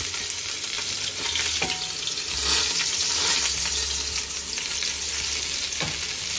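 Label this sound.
frying food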